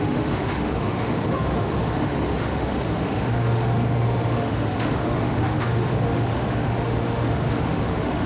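Front-loading washing machine running the start of a quick-wash cycle, its drum turning the wet clothes with water sloshing inside. Under it is a steady low mechanical hum that grows stronger about three and a half seconds in.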